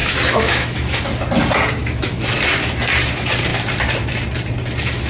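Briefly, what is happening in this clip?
Kitchen handling noises: a plastic noodle packet crinkling.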